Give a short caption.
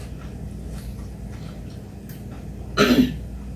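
Soft clicks and small eating sounds from chopsticks and bowls.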